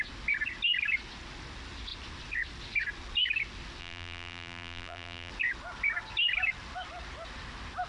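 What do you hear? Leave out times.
Wild birds calling.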